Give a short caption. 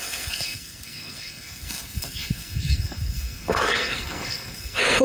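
Soft rustling and scuffing as a hand rubs a Pedi sheep's head and wool.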